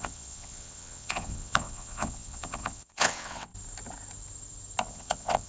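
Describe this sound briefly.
Cordless drill/driver running in several short bursts, backing out T25 Torx screws; its pitch rises and falls with each pull of the trigger.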